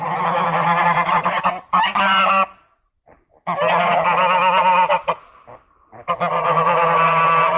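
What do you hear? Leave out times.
Domestic geese honking loudly in several long bouts of rapid calls, separated by short pauses.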